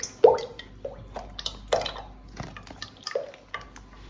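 Heavy cream pouring in a thin stream from a squeezed carton into a stainless steel mixer bowl, dripping and splashing in irregular spurts, the loudest about half a second in.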